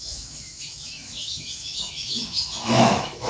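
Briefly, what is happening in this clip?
A horse snorting.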